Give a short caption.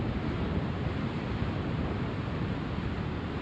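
Storm surf breaking and washing up a sandy, rocky shore in a steady, continuous rush of rough waves, with wind buffeting the microphone.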